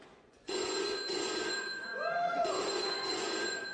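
Mobile phone ringtone signalling an incoming call. It starts abruptly under a second in and rings in two bursts, each a little over a second long.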